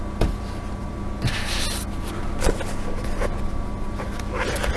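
Books being handled: paper and covers rustling, with a few soft knocks, in short scattered bursts over a faint steady hum.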